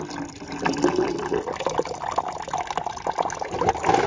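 Tap water pouring steadily into a metal saucepan of water full of strawberries, splashing on the water's surface as the berries are rinsed of mud.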